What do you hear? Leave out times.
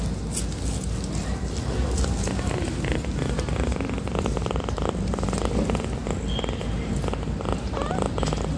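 A tiny kitten purring steadily, a really loud purr, while its head is stroked.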